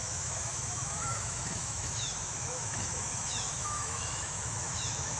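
Steady outdoor background with a low rumble and a high hiss, with a few short, high chirps that fall in pitch, spaced about a second and a half apart from about two seconds in.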